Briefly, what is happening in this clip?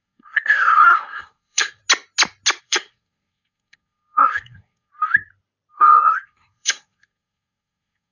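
Alexandrine parakeet giving short whistled calls and chirps, some falling and some warbling in pitch, separated by quick runs of sharp clicks.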